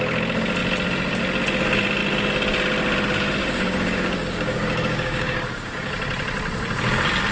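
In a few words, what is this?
tractor engine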